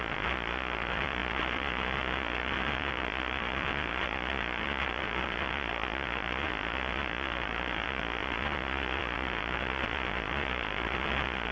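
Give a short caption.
Steady radio static hiss from the Apollo 11 television downlink.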